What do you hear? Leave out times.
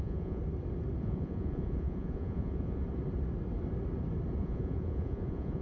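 Inside the cabin of an Airbus A319-111 during the takeoff roll: its CFM56 engines at takeoff thrust and the runway rumble make a steady, loud, deep rumble.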